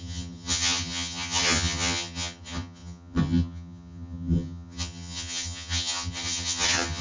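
Foil wrappers of Bowman baseball card packs crinkling and tearing as packs are opened by hand. Two dull thumps, a little over a second apart, come near the middle.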